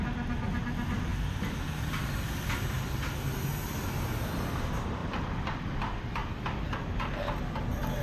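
Roadside street traffic: vehicle engines running nearby over a steady low rumble, with a run of light, irregular clicks or rattles through the middle.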